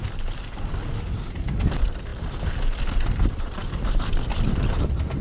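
Wind buffeting an action camera's microphone as a downhill mountain bike rides fast down a dirt trail, with tyre noise on the dirt and frequent knocks and rattles from the bike going over bumps.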